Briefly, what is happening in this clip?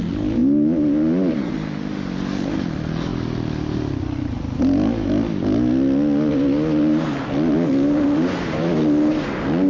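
Motocross dirt bike engine heard from on the bike, revving up and falling back over and over as the rider accelerates, shifts and backs off around the track.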